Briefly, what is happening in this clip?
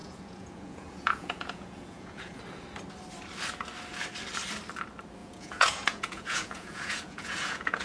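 Hands handling fresh vegetables on a plastic cutting board: scattered soft clicks, taps and rustles as snow pea pods are pulled apart and pieces are gathered on the board, over a faint steady room hum.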